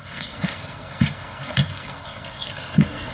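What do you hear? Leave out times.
Chopping.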